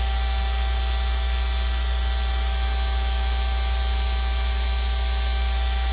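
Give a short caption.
Steady low electrical hum with an even hiss and a few faint steady high tones, unchanging throughout; no other sound stands out.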